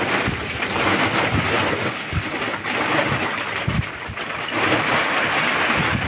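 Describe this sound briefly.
Rain and wind: a steady hiss of rain.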